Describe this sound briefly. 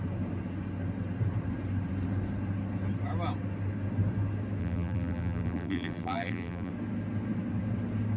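Engine and road noise heard inside a Fiat Fiorino cab cruising in fourth gear.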